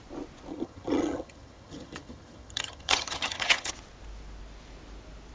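A thin plastic sheet of screentone film rustling and crinkling as it is handled and laid over a drawing, with a few soft rustles early and a louder crackle lasting about a second from roughly two and a half seconds in.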